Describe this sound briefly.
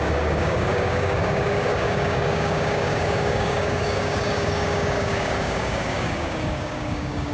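Diesel engine of a Brandt road-rail truck working as it moves a string of hopper cars along the rails.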